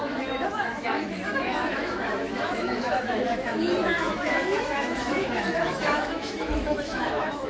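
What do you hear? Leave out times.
Crowd chatter: many people talking at once, their overlapping voices forming a steady hubbub.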